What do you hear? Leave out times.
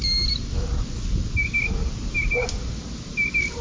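Small birds chirping in short notes.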